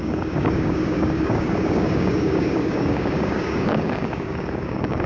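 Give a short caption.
Wind buffeting the microphone of a moving vehicle, over a steady engine hum and road traffic noise.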